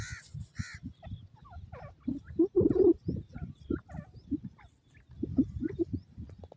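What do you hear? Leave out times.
Grey francolins (teetar) calling: two runs of four or five short, evenly spaced arched notes.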